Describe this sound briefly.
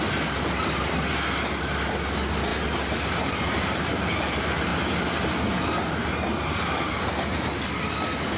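Freight train wagons rolling past: a steady rumble of steel wheels on rail with a rhythmic clatter.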